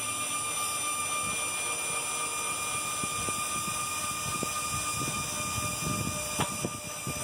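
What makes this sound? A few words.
linear actuator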